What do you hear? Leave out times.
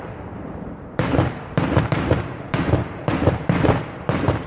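Daytime aerial fireworks shells bursting in a rapid, continuous barrage: many loud, echoing bangs fired in quick clusters.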